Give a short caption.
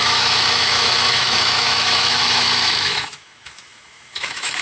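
Jensen #65 electric-heated live steam engine running with a steady rapid mechanical chatter.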